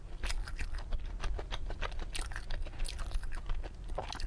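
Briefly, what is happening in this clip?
Close-miked biting and chewing of a crisp fried pumpkin tart, with many short crunches as the crust breaks.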